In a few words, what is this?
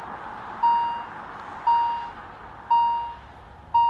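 crossing bell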